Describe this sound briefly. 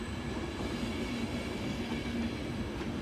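Passenger coaches of a departing night train rolling past close by.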